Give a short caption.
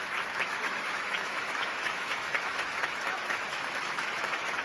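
Large theatre audience applauding steadily, a dense, even clapping.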